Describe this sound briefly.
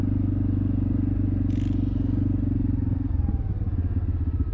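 CFmoto CForce 450L ATV's single-cylinder engine running steadily while riding, heard from the passenger seat.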